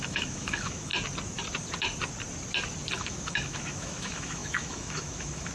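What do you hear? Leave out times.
Eating sounds: chopsticks clicking now and then against ceramic plates of noodles, with chewing, over a steady drone of insects.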